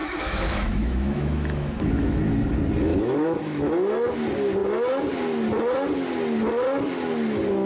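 Nissan Skyline R32 GTST's RB25DET turbo straight-six heard at the exhaust. It runs steadily for a few seconds, then is revved in a series of rising and falling blips, and the sound cuts off suddenly near the end.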